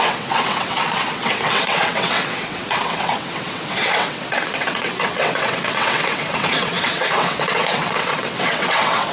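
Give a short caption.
Scissors cutting paper glued onto cardboard: faint, crisp snips coming irregularly, mixed with light paper rustling.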